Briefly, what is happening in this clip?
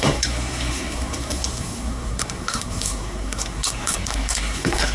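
Small plastic mouse parts and tiny screws clicking and tapping as a disassembled wireless mouse is handled on a silicone mat.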